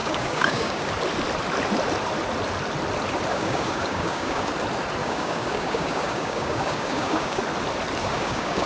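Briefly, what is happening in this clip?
Shallow stream riffle rushing steadily over stones, with a few brief knocks from handling close by.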